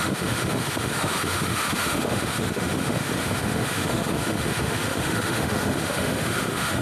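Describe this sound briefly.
CNC pipe profiling machine's cutting torch burning a profile cut into a rotating steel pipe: a steady, loud hiss with a faint thin high whine.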